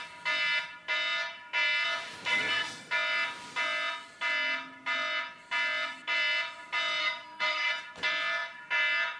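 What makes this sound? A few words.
alarm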